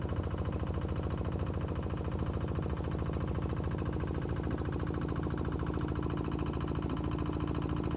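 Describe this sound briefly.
A small fishing boat's engine running steadily as the boat cruises, an even hum with one strong steady pitch.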